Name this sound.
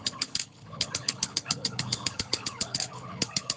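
hammer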